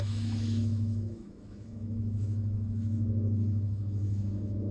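Ginger tabby cat purring while being stroked: a steady low hum that fades briefly about a second in, then resumes.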